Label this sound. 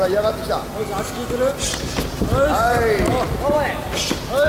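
karate strikes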